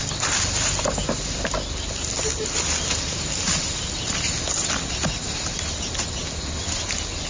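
Insects chirring in a steady high-pitched drone, with scattered faint crackles and clicks of dry sugarcane leaves and cut cane pieces underfoot and in hand.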